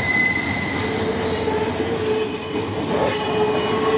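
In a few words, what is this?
freight train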